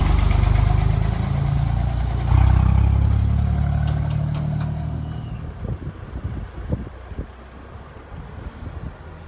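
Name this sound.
tractor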